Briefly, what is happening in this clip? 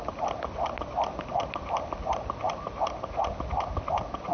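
Jump rope being skipped on pavement.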